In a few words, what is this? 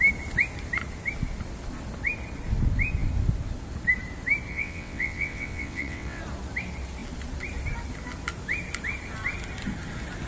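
bird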